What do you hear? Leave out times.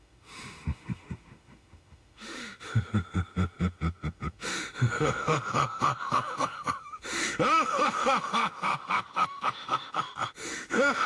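A man's drawn-out laugh, a villain's dubbed line delivery.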